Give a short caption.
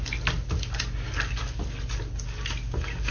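A hand squeezing and picking through wet Samoyed fur in a bathtub: soft, irregular squishing and patting over a steady low hum.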